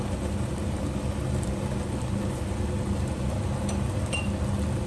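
Pot of mustard greens boiling in water: a steady bubbling rumble, with a faint tick or two about four seconds in.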